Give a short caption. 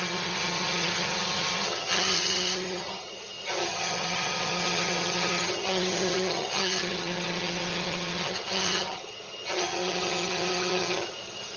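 Belt-drive IH RF-45-style CNC mill spinning a 5/8-inch two-flute end mill at about 6,000 rpm and high-speed face milling an aluminium plate at about 90 inches per minute.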